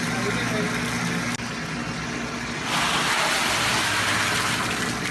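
Whirlpool ice-bath tub's pump motor running with a steady hum while the jets churn the water. About two and a half seconds in, the rushing of the water grows louder for a couple of seconds.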